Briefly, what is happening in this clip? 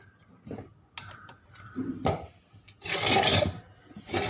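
A 6 mm Allen key turning the Allen bolts on a high-pressure plunger pump's metal housing, tightening them evenly in turn during reassembly: irregular metal clicks, scrapes and short rattles.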